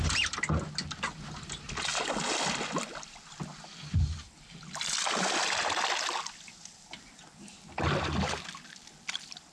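A hooked bass splashing and thrashing at the water's surface in several bursts, the loudest about halfway through, with a few dull thumps in between.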